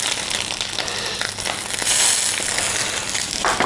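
Chicken pieces searing in hot olive oil in a frying pan: a dense sizzle full of crackles and spitting oil, swelling for a moment about halfway through.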